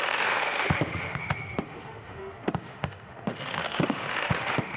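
Aerial firework shells bursting in quick succession: a string of sharp bangs, over a hissing crackle that swells twice.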